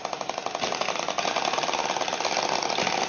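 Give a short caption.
Small flame licker (vacuum) heat engine running fast, its piston and flame valve making a rapid, steady mechanical clatter.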